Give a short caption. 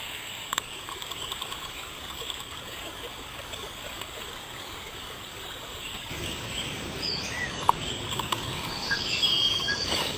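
Frogs calling.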